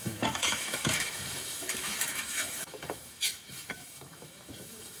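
Porcelain plates and tea bowls clinking and knocking as they are set out on a table: a few sharp taps in the first second, then fainter scattered clicks.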